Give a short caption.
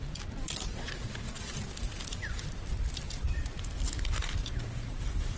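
Scissors snipping string and charred, dried pumpkin leaves crinkling and tearing as a leaf-wrapped fish parcel is peeled open by hand. There are scattered snaps and rustles.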